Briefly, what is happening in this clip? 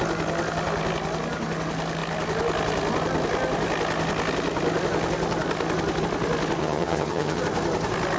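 UH-1 Huey helicopter hovering close by, its two-bladed main rotor chopping steadily over a constant low hum of the engine.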